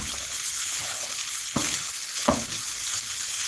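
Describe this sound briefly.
Fried rice sizzling in a hot pan as it is stirred with a wooden spatula.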